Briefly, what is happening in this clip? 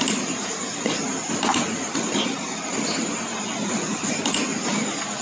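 Computer mouse clicking a few times, short sharp clicks with two of them doubled, over faint steady hiss.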